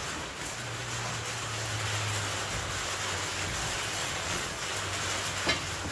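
Steady background hiss with a low hum that joins about half a second in, and one light click about five and a half seconds in.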